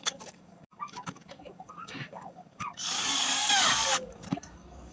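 Cordless drill with a long screwdriver bit running for just over a second, about three seconds in, turning a screw in a plastic miniature diesel engine model. Light clicks from handling the model come before it.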